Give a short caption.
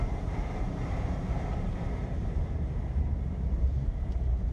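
Car engine and tyre noise heard from inside the cabin while climbing a winding mountain road. The engine holds a steady note.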